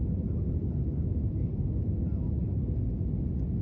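Airliner jet engines and rushing airflow heard inside the cabin during the climb after takeoff: a loud, steady, deep roar. A single short click comes near the end.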